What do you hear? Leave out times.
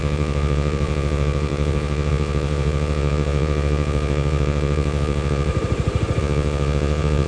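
Yamaha motorcycle engine running steadily at an even, unchanging pitch.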